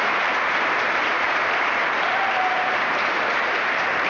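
A large seated crowd applauding: steady, dense clapping from many people.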